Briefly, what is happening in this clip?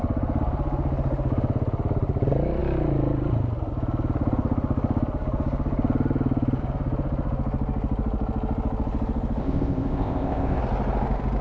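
KTM 690's single-cylinder engine running steadily under the rider off-road.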